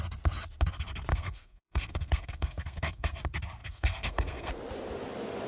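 Handwriting: quick scratching strokes of a writing tip on a surface, with a brief break about one and a half seconds in. The strokes stop near the end, leaving a steady faint hiss.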